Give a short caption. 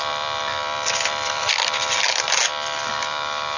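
Testo printer printing out a combustion analysis report.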